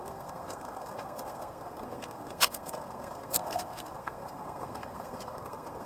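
Thin green twigs being worked and woven through a branch frame by hand: scattered clicks and light cracks of wood on wood, the sharpest about two and a half seconds in, over a steady background noise.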